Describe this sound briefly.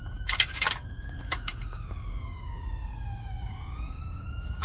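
Sharp, irregular metal clicks and clinks of a wrench on the oil pump's mounting bolts.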